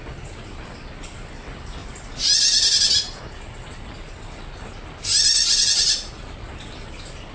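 A female prenjak tamu giving two rapid chattering trills, each about a second long and about three seconds apart: a still-wild hen calling for a male.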